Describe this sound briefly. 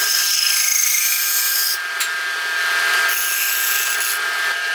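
Wood lathe running with a steady machine whine and hiss, the wood spinning on it under a hand and a turning tool.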